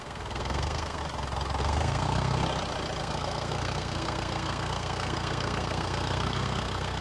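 Ferguson T20 tractor engine running steadily. It swells about one and a half seconds in and fades away near the end.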